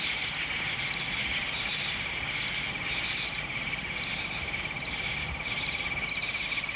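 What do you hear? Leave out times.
Night-time chorus of frogs and insects.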